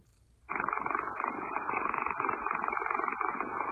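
A long-haired Persian cat purring: a rapid, even pulsing that starts about two-thirds of a second in and keeps on steadily.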